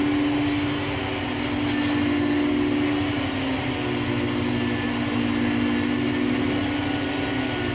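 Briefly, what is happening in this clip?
Hoover Supremacy canister vacuum cleaner running steadily, its motor hum wavering slightly in pitch now and then as it works.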